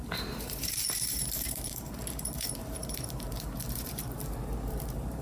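Pieces of costume jewelry jingling and clinking faintly as they are handled and sorted by hand, with a brief louder jangle about half a second in, then scattered small clicks.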